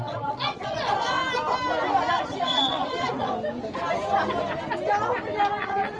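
Spectators' voices talking and calling out over one another in lively chatter, from about half a second in onward.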